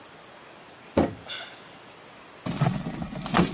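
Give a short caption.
A kitchen knife chopping yardlong beans on a plastic cutting board.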